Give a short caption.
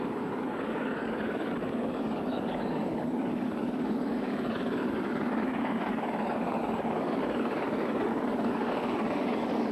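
BR Standard Class 4 2-6-4 tank steam locomotive hauling a passenger train, a steady rumble growing as it approaches and passes close by.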